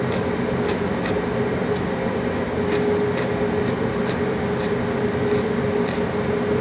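A steady background hum with a constant low tone, over which come small irregular clicks of eating by hand: fingers picking food off the plate and chewing.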